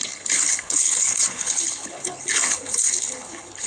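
Slime mixed with foam beads being pressed and squished by hand, giving irregular crackly, crunchy bursts that fade near the end.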